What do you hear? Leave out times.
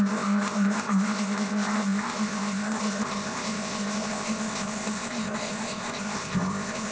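Car engine held at high revs as a trial car works its way up a muddy slope.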